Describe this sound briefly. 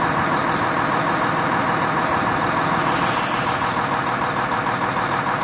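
Heavy construction machinery running steadily: an engine drone at a constant pitch.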